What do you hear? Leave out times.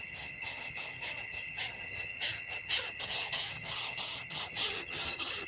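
Longhorn beetle stridulation: rapid, irregular dry clicking and rasping over steady high-pitched tones.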